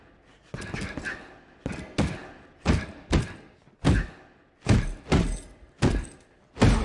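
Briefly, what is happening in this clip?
Punches thudding into a heavy punching bag, with an echo from the large room.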